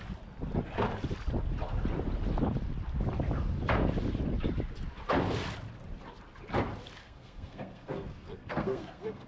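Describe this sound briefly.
Wind buffeting the microphone and choppy water slapping against a small boat's hull, with a steady low rumble and many short splashy knocks.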